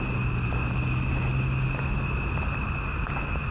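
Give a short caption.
Crickets trilling steadily at several high pitches in a night insect chorus.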